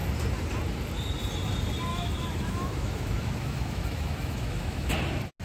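Steady road traffic noise from a busy city street, a continuous rumble of engines and tyres with faint voices mixed in. It breaks off abruptly near the end.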